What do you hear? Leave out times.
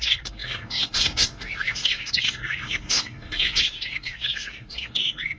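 Budgerigars chattering and warbling in a continuous stream of fast, overlapping chirps.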